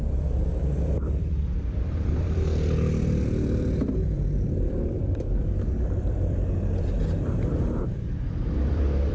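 Motor scooter's small engine running as the scooter pulls away and rides on, the engine note shifting in pitch now and then. It cuts off suddenly just before the end.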